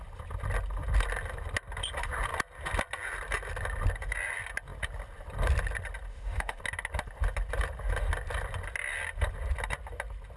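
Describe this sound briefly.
Wind rumbling on the microphone and water rushing and splashing along the hull of a Javelin sailing dinghy moving fast, surging up and down in gusts of spray.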